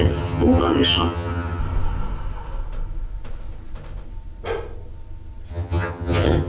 wolfsburg, hotel, elevator
A german speaking elevator in a hotel
Part 1 - arrival and drive upwards
soundmap d - social ambiences and topographic field recordings
Wolfsburg, Germany